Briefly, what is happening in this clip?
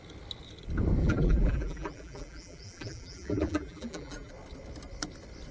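Water splashing and sloshing against the side of a small aluminum boat, broken by scattered knocks and clicks on the hull, as a caught warmouth is handled at the gunwale and clipped on a stringer.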